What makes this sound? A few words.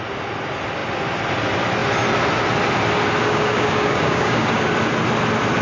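truck engine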